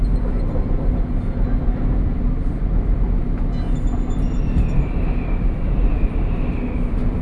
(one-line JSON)
{"title": "Taipei, Taiwan - Take the MRT", "date": "2012-12-05 20:59:00", "latitude": "25.10", "longitude": "121.52", "altitude": "8", "timezone": "Asia/Taipei"}